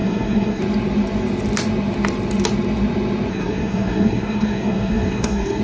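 Masking transfer tape being picked and peeled off a laser-scored painted plywood round with a weeding tool: a few faint sharp clicks, three close together about one and a half seconds in and one more near the end, over a steady low hum.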